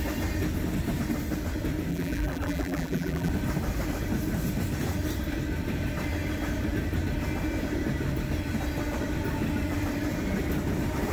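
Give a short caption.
Freight train's steel coal cars rolling past, wheels clicking steadily over the rail joints over a constant rumble, with a steady tone held throughout.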